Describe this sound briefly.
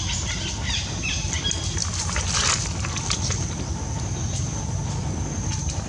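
Outdoor ambience: a steady high-pitched hum over a low rumble.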